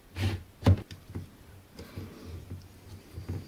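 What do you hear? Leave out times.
Workshop handling noise.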